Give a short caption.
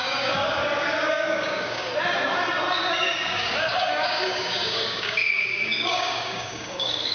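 Live basketball game sound in a gymnasium: the ball bouncing on the hardwood floor while players and spectators shout and call out, all echoing around the hall.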